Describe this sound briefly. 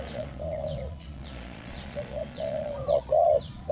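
Spotted doves cooing in quick repeated phrases, two males set against each other in a cooing contest.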